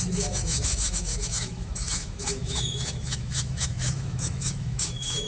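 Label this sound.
brush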